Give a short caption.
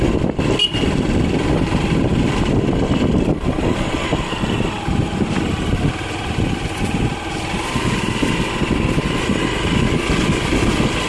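Motorcycle running steadily as it rides over a rough, loose gravel and stone track, the engine sound mixed with the bumping and jolting of the bike over the rocks.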